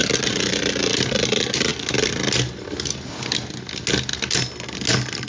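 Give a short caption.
Two Beyblade Burst spinning tops, Astral Spriggan and Savior Valkyrie, whirring and clattering against each other in a clear plastic stadium.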